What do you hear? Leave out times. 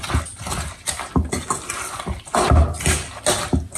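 A metal spoon stirring shredded potato batter in a stainless steel mixing bowl: a run of irregular scrapes and clinks of the spoon against the bowl.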